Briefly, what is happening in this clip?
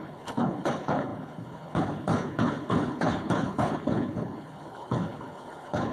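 A soft-faced two-headed mallet lightly tapping a sheet-metal wheel tub, working its lip over the mating edge a little at a time. A few scattered knocks come first.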